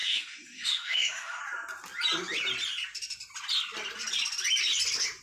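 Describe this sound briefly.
Small caged love birds chattering and squawking, many short high calls tumbling over one another.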